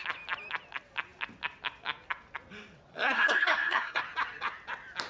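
A person laughing: a quick run of short laughs about five a second, a louder stretch with rising and falling pitch about two and a half seconds in, then more short laughs.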